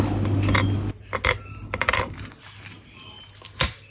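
Baked polymer clay pieces clicking as they are set down on a hard work surface: a few light, sharp taps at uneven intervals, the loudest near the end.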